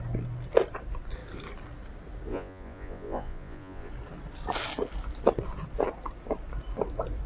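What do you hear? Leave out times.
Close-up mouth sounds of a person eating steamed chicken by hand: wet chewing and lip smacks.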